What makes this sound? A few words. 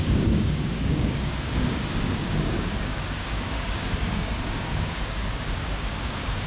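thunder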